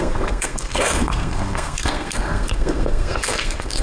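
Close-miked biting and chewing of braised meat, with many irregular mouth clicks and smacks.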